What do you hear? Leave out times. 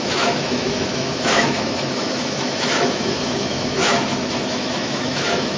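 Samsung surface-mount pick-and-place machine running.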